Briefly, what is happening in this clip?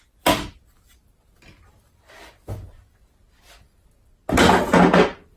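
Hand handling of a tape measure and wood pieces on a workbench.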